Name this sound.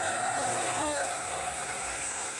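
RC car motor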